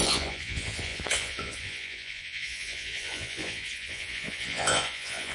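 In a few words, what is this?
cutlery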